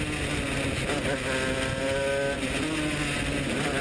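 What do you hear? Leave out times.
Shifter kart's Honda CR80 two-stroke engine at full racing pace through a six-speed gearbox. Its pitch climbs steeply, drops sharply at each upshift and falls away as the kart slows for corners, again and again.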